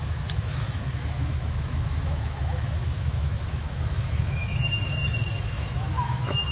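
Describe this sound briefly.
Outdoor ambience: a steady, high-pitched insect drone over a low rumble.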